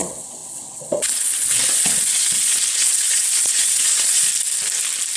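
Ground beef and diced potatoes sizzling in a frying pan: the sizzle comes up suddenly and loud about half a second in as the glass lid is lifted, then a wooden spatula stirs and scrapes through the mix.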